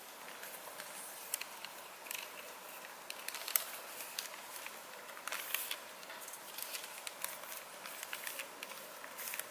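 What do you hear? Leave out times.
Thin paper being folded and creased by hand on a tabletop.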